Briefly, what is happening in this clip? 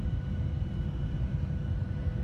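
Cabin noise inside a Boeing 737-900ER in descent: a steady low rumble of airflow and its CFM56-7B engines, with a few steady engine tones on top.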